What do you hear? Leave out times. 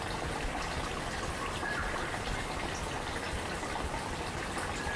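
A babbling, gurgling forest stream running steadily, with a few faint high bird chirps now and then.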